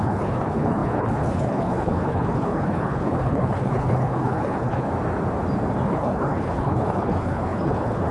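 Steady low outdoor background rumble with a faint low hum, of the kind made by distant traffic or engines; the cat itself makes no sound.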